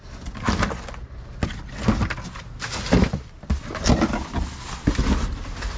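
Rummaging through cardboard boxes of broken dishes and glassware: irregular clatters and knocks of shards and cardboard, with rustling in between.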